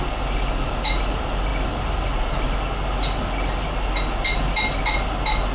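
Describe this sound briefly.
Creality Ender 3 3D printer running mid-print.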